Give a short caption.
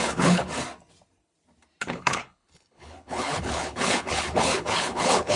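Handsaw cutting through an old reclaimed wooden board, steel teeth rasping in quick, even back-and-forth strokes.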